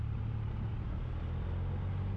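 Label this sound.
motorcycle engine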